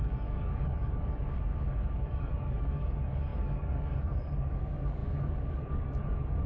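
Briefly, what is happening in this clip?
Dubai Metro train running on elevated track, heard inside the carriage: a steady low rumble of the wheels on the rails, with a faint constant whine above it.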